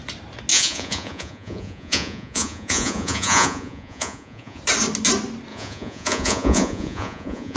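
A long plastic strap being fed around a flexible ducting hose on an exhaust port and pulled tight as a makeshift hose clamp. The sound is irregular rustles and clicks as the hose is handled, busiest near the end.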